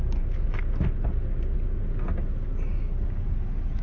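Toyota C-HR's rear liftgate being unlatched and opened: one dull thump about a second in and a few light clicks, over a steady low outdoor rumble.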